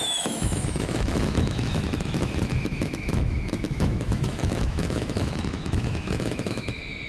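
Fireworks going off in a dense barrage of crackles and bangs, with falling whistles near the start.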